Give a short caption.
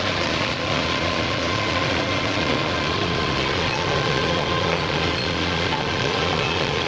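Hydraulic excavator's diesel engine running steadily as its bucket tears into a timber-framed building, with constant cracking and clattering of breaking wood and falling debris.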